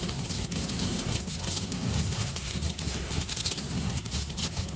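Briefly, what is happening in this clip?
V8 engine of a Boss Hoss motorcycle idling, a steady low exhaust rumble with a fast crackle on top.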